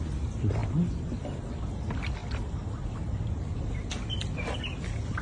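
Light splashing and dripping in shallow standing water as a hand and a plastic basket dip into it, over a steady low background rumble. A few short high chirps come around three and a half to four and a half seconds in.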